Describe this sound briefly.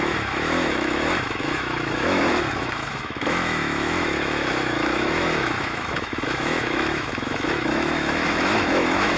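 Dirt bike engine running while riding a rough trail, the engine note repeatedly rising and falling as the throttle opens and closes, with frequent clattering knocks from the bike over bumps.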